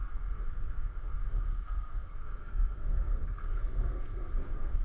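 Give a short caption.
Wind buffeting the microphone of a bicycle-mounted GoPro while riding, a steady, fluttering low rumble with a constant band of noise above it.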